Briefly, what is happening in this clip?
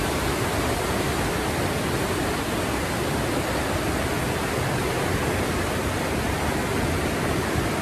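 The Partnach, a fast Alpine river, rushing through its narrow rock gorge.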